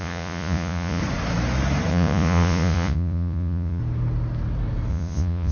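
A 4WD's engine revving and rising in pitch over a broad hiss, then, after an abrupt change about two and a half seconds in, an engine running steadily at low pitch, with a few sharp clicks near the end.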